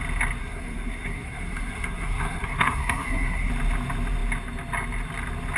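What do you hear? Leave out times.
Wind rushing over the microphone of a camera mounted on a hang glider's wing in flight: a steady low rumble of buffeting air with irregular crackling.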